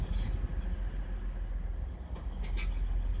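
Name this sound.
diesel train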